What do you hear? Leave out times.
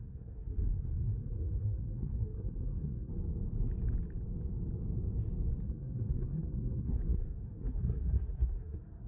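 Steady low road and tyre rumble inside the cabin of a moving Tesla electric car, with no engine sound and a few faint clicks.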